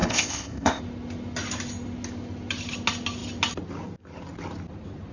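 A heavy thud just after the start as raw meat is slammed onto a wooden cutting board, then a knife slicing and chopping through lamb liver on the board in a run of short strokes, sparser after about four seconds.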